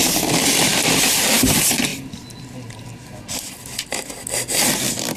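Rigid styrofoam packing shell being handled and turned, rubbing and scraping against hands and cardboard, with one sharp knock about one and a half seconds in; after a quieter moment come a few clicks and more scraping near the end.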